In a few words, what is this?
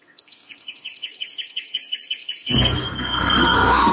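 chirps and rushing noise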